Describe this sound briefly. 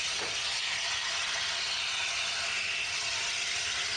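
Peppercorn A1 Pacific steam locomotive 60163 Tornado moving slowly as a light engine, with a loud, steady hiss of steam from its open cylinder drain cocks.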